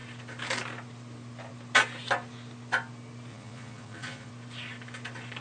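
Pages of a large hardcover picture book being handled and turned: several sharp clicks and taps of stiff paper in the first three seconds, then a short rustle near the end.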